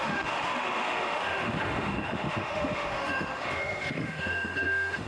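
Diesel locomotive air horn on a GE AC6000CW leading a freight train, sounded as one long chord-like blast as it approaches a grade crossing, over the rumble of the oncoming train. The horn cuts off about four and a half seconds in.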